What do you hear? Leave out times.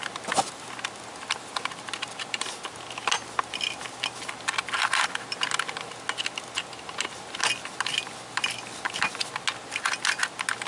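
Plastic pieces of a Square 2 twisty puzzle clicking and clattering as they are pressed and handled. There are scattered single clicks.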